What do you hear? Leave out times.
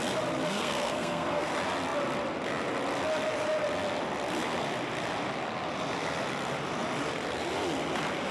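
Several supercross dirt bikes racing round an indoor arena track, their engines revving up and backing off in a continuous din, with wavering engine pitch early on.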